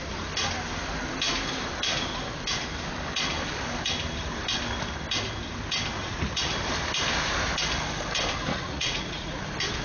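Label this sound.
ticking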